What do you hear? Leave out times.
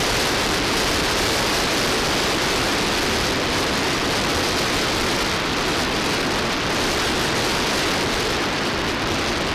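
Steady loud wind rush on the microphone of a moving motorcycle, mixed with road noise.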